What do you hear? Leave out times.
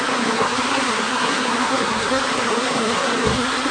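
A swarm of honeybees humming, a steady buzz of many bees.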